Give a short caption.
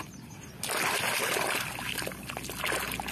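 A hand splashing and sloshing hard in a shallow muddy puddle, washing a small toy clean.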